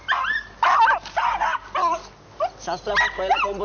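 Short dog-like barks and yelps in quick succession, mixed with voices.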